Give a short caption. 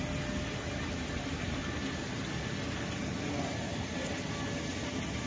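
Steady rush of water falling from a swimming pool's wall-mounted waterfall spout into the pool, splashing on the surface.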